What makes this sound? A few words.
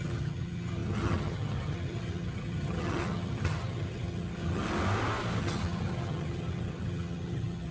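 motorcycle engine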